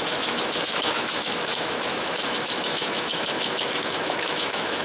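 Spice shaker of AppleWood rub being shaken over raw baby back ribs: a faint, rapid patter of rub grains hitting the meat and rattling in the shaker, thinning out in the second half.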